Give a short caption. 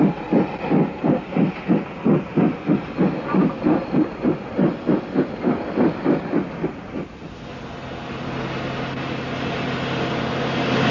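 P-Class steam tank engine pulling away with its train.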